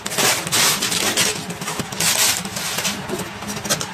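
Clear plastic packaging crinkling and rustling as it is pulled apart by hand, in several loud bursts over the first couple of seconds, then quieter handling with a few light clicks.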